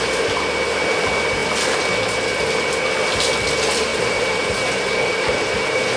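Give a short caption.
Steady mechanical hum and hiss of hatchery machinery, with a thin high whine held throughout. A few faint splashes come through as trout break the surface of the tank for hand-thrown feed.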